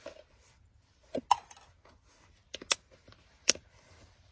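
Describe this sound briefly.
Scattered sharp clinks, clicks and taps of tableware being handled: a glass storage container tipped over a stainless steel camp mug and a plastic food tray being touched. The clicks come singly and in short clusters throughout.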